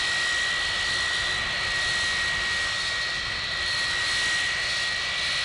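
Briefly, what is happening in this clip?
Boeing 757-200's twin Rolls-Royce RB211 turbofans at taxi thrust close by: a steady high fan whine over a broad rumble and hiss.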